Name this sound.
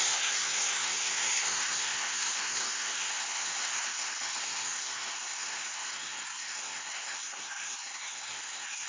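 frying oil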